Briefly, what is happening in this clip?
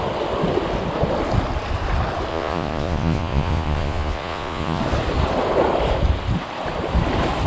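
Wind buffeting the microphone over the steady wash of sea water.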